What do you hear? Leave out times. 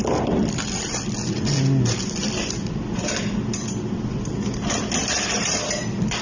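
Scattered light clicks and clinks of kitchen items being handled on a stainless-steel counter, along with handling of a plastic bag.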